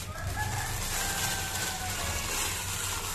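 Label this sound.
plastic bag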